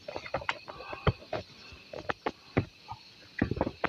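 Digging red earth with a hand tool: irregular knocks and scrapes as the tool strikes and loosens the soil, a few sharper strikes near the end.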